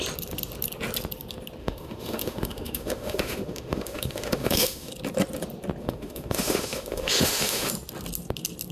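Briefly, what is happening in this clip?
Small metallic clicks, scrapes and handling noises of a 4 mm Allen key working screws out of the top plate of a dual fuel pump module.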